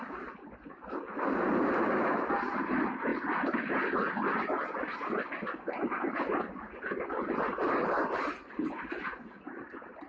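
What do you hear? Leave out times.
Loud, dense rattling and clattering as buildings and objects shake in an earthquake.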